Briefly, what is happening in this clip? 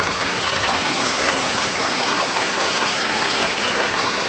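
Creek water rushing steadily through and around a fluid bed gold sluice, with a few faint knocks.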